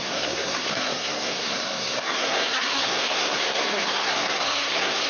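Fountain jets spraying water that splashes onto wet paving: a steady hiss of falling water, a little louder from about two seconds in.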